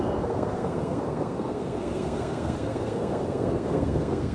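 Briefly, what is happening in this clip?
Steady rush of wind on a microphone moving at speed, with no clear engine tone.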